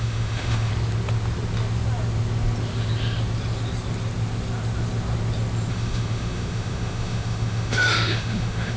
La Spezia province, Cinque Terre national park - trail 6 towards Volastra
on a mountain trail towards Volastra. hikers passing by occasionally. diesel engine of a ferry coming from the sea far away.
La Spezia, Italy, 5 September 2014